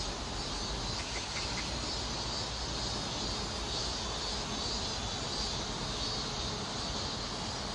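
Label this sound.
insects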